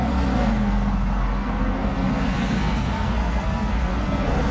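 Road noise inside a moving vehicle: a steady low rumble of engine and tyres with a faint hum.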